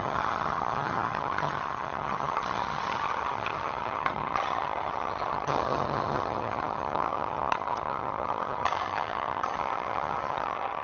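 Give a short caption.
Ice hockey skates gliding and scraping on the ice in a steady hiss, with a few sharp clacks of sticks and puck.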